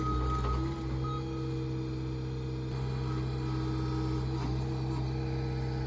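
Log splitter's engine running steadily with a constant pitch; about a second before the end its note drops.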